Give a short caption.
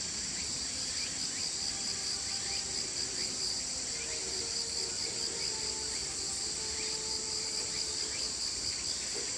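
Insects chirring steadily in a high, fine pulsing trill.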